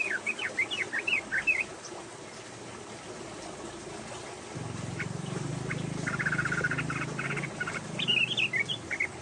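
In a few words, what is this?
bulbul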